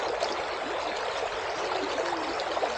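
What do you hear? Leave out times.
Shallow river water flowing steadily over rocks and stones.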